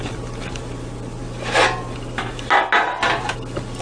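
Baking pan knocking and briefly rattling a little under three seconds in as a set sheet of gelatin fake skin is pulled out of it, with a softer rub about a second before. A steady low hum runs underneath.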